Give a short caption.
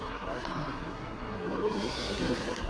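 Wind buffeting the microphone as a low, steady rumble, with a few faint clicks.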